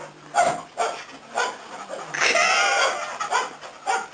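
A dog barking at a cat: a series of short, sharp barks spaced roughly half a second to a second apart, with one longer wavering cry about halfway through.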